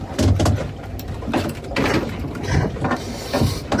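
Handling noises as a freshly caught black bream is swung aboard a small boat and unhooked by hand: a dull thud about half a second in, then scattered knocks and scrapes, with a brief rustle near the end.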